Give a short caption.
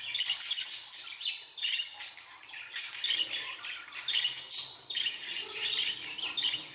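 Budgerigar chattering and warbling: a fast, near-continuous run of high chirps and squawks.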